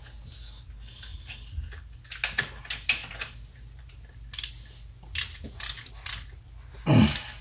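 A hand ratchet clicking in short, irregular bursts as the half-shaft bearing bracket bolts are given a final tightening, with a louder, lower sound about six and a half seconds in and a steady low hum underneath.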